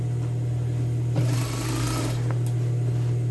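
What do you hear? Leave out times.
Industrial lockstitch sewing machine stitching through denim in two short runs.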